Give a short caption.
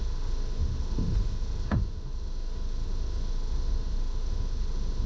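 Steady low rumble of a 2004 Honda Accord EX idling, heard from inside the cabin, with a few light knocks and clicks.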